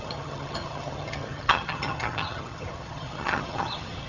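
A few light metallic clinks and taps of steel parts at a cast-iron bench vise while a bearing and spacer are set into a mower deck spindle housing to be driven home; two clinks, about a second and a half and three and a half seconds in, stand out.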